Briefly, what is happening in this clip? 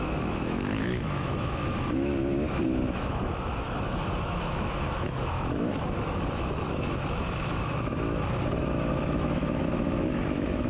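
Off-road motorcycle engine running and revving up and down again and again, as on a trail ride, over a steady rush of wind noise.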